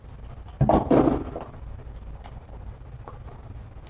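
A cardboard trading-card box set down on the table with a loud thump and a short scrape about a second in, then a lighter knock near the end as it is placed again.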